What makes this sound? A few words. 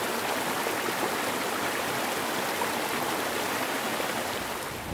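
stream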